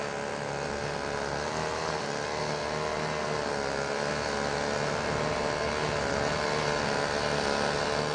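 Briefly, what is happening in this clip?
Single-stage snowblower's small gasoline engine running steadily under load as it throws snow, its pitch wavering slightly.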